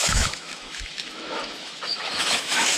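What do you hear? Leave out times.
Footsteps of a person and a leashed tracking dog crunching and rustling through dry pine needles and leaf litter.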